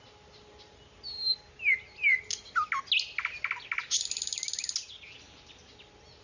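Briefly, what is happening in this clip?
Small birds chirping in recurring bouts.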